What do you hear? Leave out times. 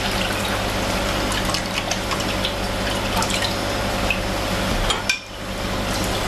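Freshly squeezed orange juice being strained through a metal mesh sieve into a stainless-steel bowl, with a spoon stirring and pressing the pulp against the mesh, over a steady background hum.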